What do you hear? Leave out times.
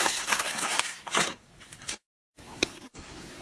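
Plastic packaging crinkled and squeezed by hand.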